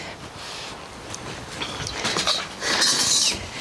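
Folding camp chair being opened out and set down on paving: its fabric seat rustling and metal frame rattling and scraping, busiest in the second half.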